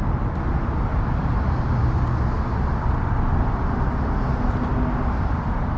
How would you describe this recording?
Walking by Parque de la Mona. I made this recording on december 13th, 2021, at 6:44 p.m. I used a Tascam DR-05X with its built-in microphones and a Tascam WS-11 windshield. Original Recording: Type: Stereo, Esta grabación la hice el 13 de diciembre de 2021 a las 18:44 horas.